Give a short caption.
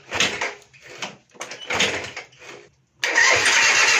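Junak 806 50cc two-stroke scooter engine being cranked over without catching.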